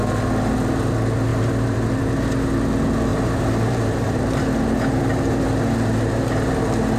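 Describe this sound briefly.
Gas-powered leaf blower engine running steadily at high throttle, a constant hum with a wide rush of air.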